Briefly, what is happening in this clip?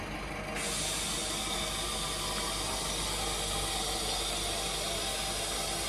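Haas VF-0E CNC vertical mill powering up after a restart, with its freshly repaired vector drive: a short beep.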